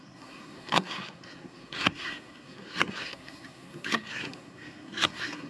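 Kitchen knife slicing a red sweet pepper into strips on a plastic chopping board, the blade tapping sharply on the board about once a second.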